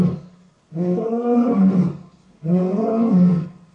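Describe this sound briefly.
Lion roaring.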